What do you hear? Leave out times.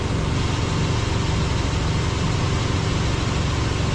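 Helicopter in flight: the rotor and turbine engine make a loud, steady drone, heaviest in the low end, with a faint constant whine above it.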